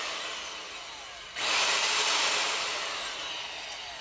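DeWalt DW862 marble saw motor coasting down with a falling whine. About one and a half seconds in it is switched on again, spins up to a high whine, and is let go to coast down again. This is a brief test run after reassembly, and the saw is running normally.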